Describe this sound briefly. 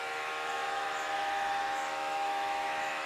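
CNC router carving a wooden panel with a V-bit.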